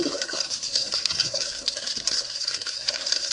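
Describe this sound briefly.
Underwater sound heard through a camera housing during a spearfishing dive: a steady hiss full of fine crackling clicks.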